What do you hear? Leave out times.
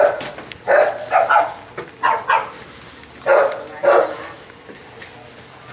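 A dog barking repeatedly, in short barks that come in clusters.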